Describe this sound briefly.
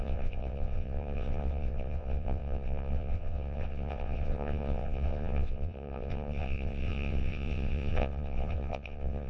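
Cyclocross bike ridden fast over rough, muddy grass: wind and ground rumble on a handlebar-mounted camera, with frequent sharp rattling clicks from the bike jolting over bumps.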